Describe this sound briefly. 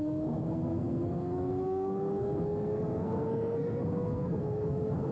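Sport bike engine running at speed on a racetrack over a rush of wind noise.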